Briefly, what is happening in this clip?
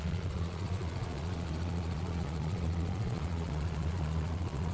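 Small helicopter in flight heard from inside the cabin: a loud, steady low drone of rotor and engine, with air rushing through the cabin.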